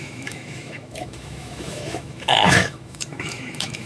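A short, loud vocal burst from a person, not a word, about two and a half seconds in, over quiet room tone, with a few faint clicks near the end.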